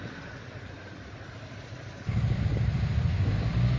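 Vehicle noise heard from inside the cab in a snowstorm: a steady hiss of wind and road noise, then about two seconds in a much louder low rumble sets in and holds.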